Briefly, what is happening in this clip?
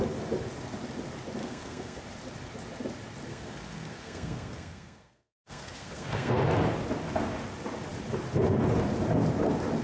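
Heavy rain with loud thunder claps and rolling rumbles.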